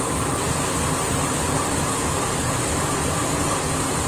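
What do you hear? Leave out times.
Laser engraver running an engraving job: a steady mechanical whir and hum from the machine, with a fine fast flutter underneath, unchanged throughout.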